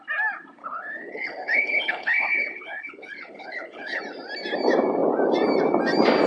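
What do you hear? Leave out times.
A flock of gulls calling: many short, repeated squawks and yelps overlapping.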